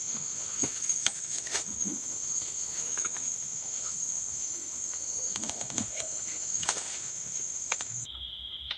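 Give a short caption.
Steady high-pitched drone of forest insects, with scattered faint clicks and rustles.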